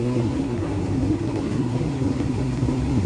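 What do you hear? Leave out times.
Diesel locomotive running, heard from inside its cab: a steady engine drone with wheel and rail noise.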